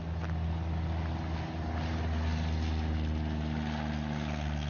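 A Boeing B-17G Flying Fortress's four Wright R-1820 Cyclone radial engines running as the bomber rolls along the runway, a steady propeller drone that grows a little louder from about two seconds in.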